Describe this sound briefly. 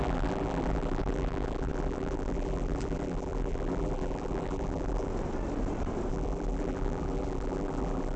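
Vintage IND R1/9 subway car running at speed, heard from inside.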